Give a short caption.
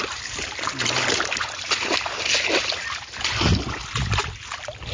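Hands splashing and sloshing in shallow water among water hyacinth, with irregular splashes and dribbling water as a catfish is grabbed by hand.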